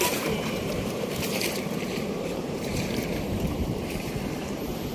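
Wind buffeting the microphone over a steady rushing noise.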